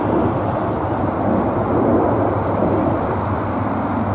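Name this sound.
jet airliner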